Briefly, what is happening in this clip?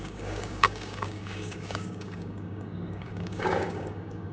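Hands crushing and crumbling a mix of wet charcoal mud and dry sand with small white stones in a plastic basin.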